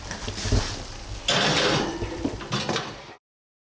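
Kitchen clatter of cookware and dishes being handled, with a knock about three-quarters of a second in and a louder, noisier stretch from about a second and a half. The sound cuts off abruptly at a little over three seconds.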